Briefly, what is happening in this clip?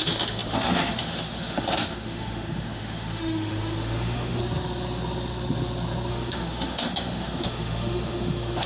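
JCB 3DX backhoe loader's diesel engine running steadily, its note shifting several times as the digging arm and bucket work.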